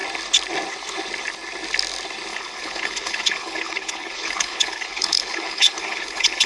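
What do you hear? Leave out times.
Mountain bike ridden over a rough, wet track, heard from a camera mounted on the bike: a steady rolling noise with frequent sharp rattles and knocks as it goes over bumps.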